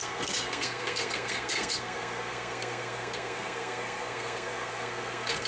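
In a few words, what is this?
sewing machine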